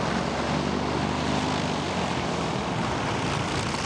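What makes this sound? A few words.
aircraft engine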